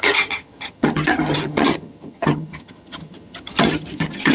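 Epson 1500W printer chassis being picked up and handled: a series of knocks and clatters, with a louder knock near the end.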